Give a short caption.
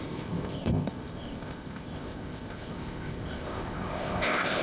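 Diesel truck engine running steadily, heard from inside the cab. A few sharp knocks and clicks cut through it.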